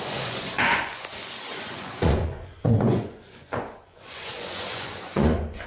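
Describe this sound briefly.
Tapepro compound applicator tube with a CF-75 corner finisher head being worked along drywall internal corners: about six sharp knocks as the tool is set against and pushed through the corner, with scraping between them.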